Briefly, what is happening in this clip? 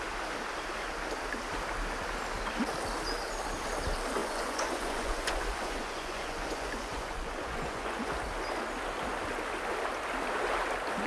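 Shallow river running over a rocky riffle: a steady rushing of flowing water, with a few faint clicks.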